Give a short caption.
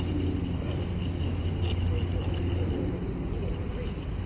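Pink antifreeze concentrate glugging from a plastic jug into the coolant reservoir. It is faint under a steady high-pitched chirring and a low hum.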